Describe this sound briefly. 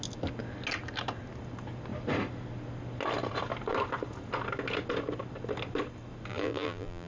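Small objects being handled and rummaged through on a work table: scattered light clicks, clatter and rustling as craft supplies are searched, over a steady low hum.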